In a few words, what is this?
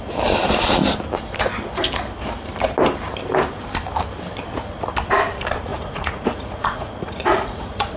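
chewing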